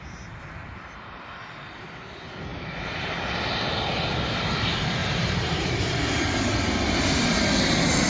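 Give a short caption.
Twin-engine jet airliner flying low overhead.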